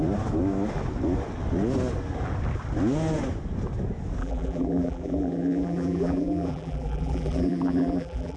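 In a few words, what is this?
dirt bike engine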